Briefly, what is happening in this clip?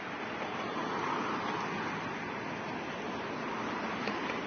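Road traffic noise: a steady hiss of cars passing that swells and fades several times.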